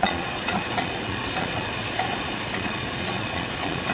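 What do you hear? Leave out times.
Metal tool work at a car's rear brake hub.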